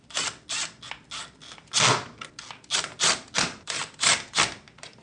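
Cordless Milwaukee Fuel driver running screws back into a dishwasher door: a quick string of short clicks, some with a faint high whine, the loudest about two seconds in.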